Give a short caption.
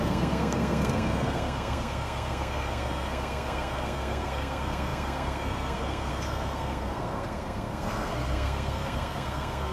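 International DT466 six-cylinder diesel engine running steadily on the parked bucket truck while its Altec hydraulic aerial boom is lowered.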